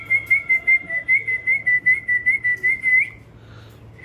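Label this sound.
whistling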